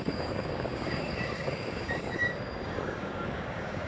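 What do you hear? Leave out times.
ET42 twin-section electric locomotive moving slowly, its wheels running over the rails with thin, intermittent wheel squeals.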